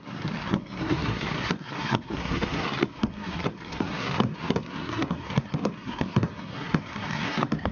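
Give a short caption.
Aerial firework shells bursting in a dense, unbroken barrage.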